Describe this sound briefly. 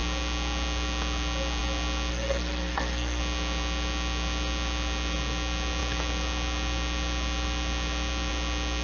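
Steady electrical mains hum made of several unchanging tones, with a few faint clicks scattered through it from the cords being handled and knotted on the board.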